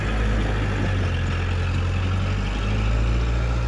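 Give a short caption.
Heavy diesel earthmoving machinery running at work, a steady low engine drone.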